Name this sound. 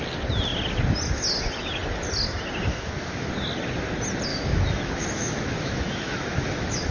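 birds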